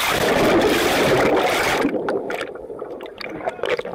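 Water rushing and splashing right over an action camera's microphone, starting suddenly and loudest for about two seconds. It then breaks up into patchier splashing with a few knocks.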